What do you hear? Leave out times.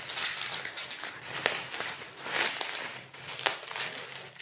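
Packaging rustling and crinkling as it is unwrapped by hand.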